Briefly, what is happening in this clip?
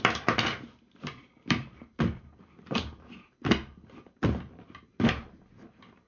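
A run of knocks and bumps as a motorcycle helmet is handled and pulled on.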